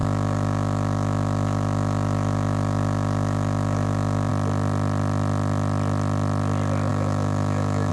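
Steady electrical hum with a buzzing row of overtones, typical of mains hum in a microphone and sound-system line. Faint rustles in the second half and a sharp click near the end, as the microphone and papers are handled.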